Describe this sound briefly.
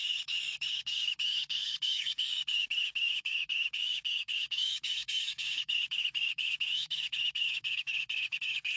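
Kingfisher nestlings begging for food: a continuous, rapid buzzing chatter of calls.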